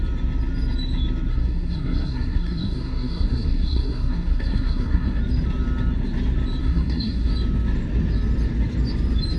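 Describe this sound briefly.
Heavy diesel earthmoving machinery running steadily, led by a Shantui crawler bulldozer's engine with the clatter and squeal of its steel tracks.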